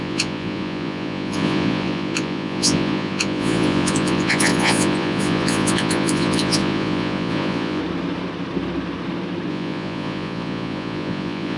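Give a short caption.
Computer keyboard typing: sharp key clicks in irregular bursts with short pauses between.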